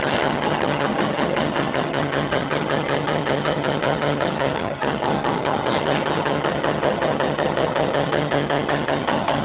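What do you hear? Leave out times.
Hydraulic breaker on a Hitachi excavator's arm pounding masonry in rapid, steady blows with a ringing metallic tone.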